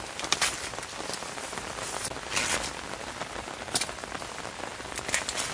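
Corn leaves and stalks rustling as they are handled: several short crisp swishes over a steady patter.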